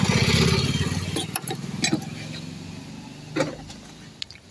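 A motorcycle passing close by, its engine loudest at the start and fading away over about three seconds. A few light knocks sound near the microphone.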